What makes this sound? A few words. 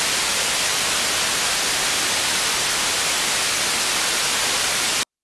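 static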